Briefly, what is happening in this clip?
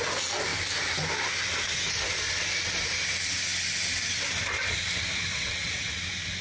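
Fire hose water jet hitting the smouldering wreck of a burning wooden boat.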